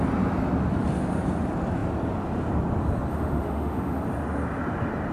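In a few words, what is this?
traffic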